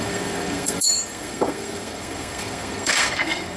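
A sharp metallic clink with a brief high ring about half a second in, as a wheel nut is dropped into a ceramic bowl, then a small knock. About two and a half seconds in comes a louder, short rattle as the rear wheel of the mountain bike is worked out of the frame.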